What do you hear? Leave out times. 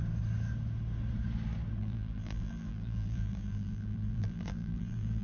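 Steady low mechanical drone with a few faint sharp clicks.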